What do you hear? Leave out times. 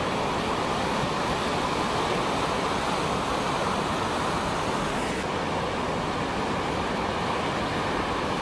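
Steady rush of ocean surf breaking along the beach, an even roar with no single crash standing out.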